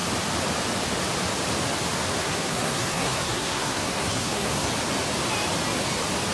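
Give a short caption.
Mountain stream rushing over boulders in small cascades.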